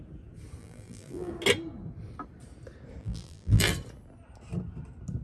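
Light tableware sounds: a few soft clinks and taps of cutlery and plates and the rustle of an aluminium-foil packet, with two short louder noises about a second and a half and four seconds in.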